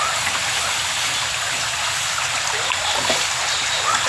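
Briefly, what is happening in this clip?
River water flowing and lapping, a steady wash, with a few sharp clicks.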